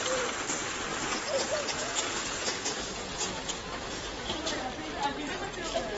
Chartres, France - Tourists behind the cathedral
Cathedral of Chartres - In the gravels bordering the cathedral gate, people walk quietly. A group of American tourists achieves a long selfie session, which requires appreciation and approval of every protagonist. We are simply there in the everyday sound of Chartres.
31 December, 12:45